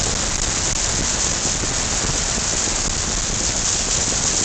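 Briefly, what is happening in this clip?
Wind rushing over the microphone from a moving open convertible, a loud, steady rush blended with road noise.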